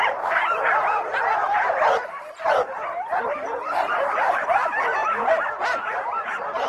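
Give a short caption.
A team of sled dogs barking together, many overlapping calls at once.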